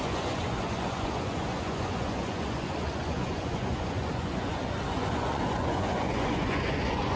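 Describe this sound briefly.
Sea surf washing onto a beach, a steady noise with slow swells.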